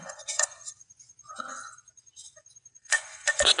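Small metallic clicks of a thin steel lock pick working the pins of a five-pin Eagle Lock pin-tumbler cylinder under tension: a few faint ticks in the first second, then a cluster of sharper clicks about three seconds in.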